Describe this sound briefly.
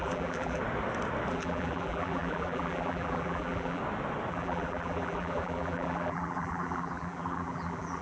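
Steady outdoor background rush.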